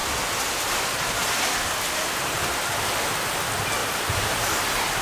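Heavy rain pouring down in strong wind: a steady rushing hiss, with gusts rumbling on the microphone.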